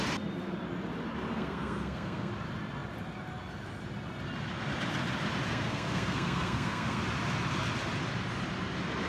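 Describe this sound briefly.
Steel looping roller coaster train running on its track, a continuous rumble that swells again as the train goes through the loops.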